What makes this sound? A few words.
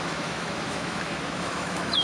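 monkey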